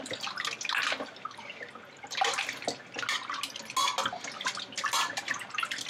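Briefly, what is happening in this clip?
Chicken drumsticks being washed by hand in a stainless-steel bowl of water: irregular splashing and sloshing as the hands massage the meat.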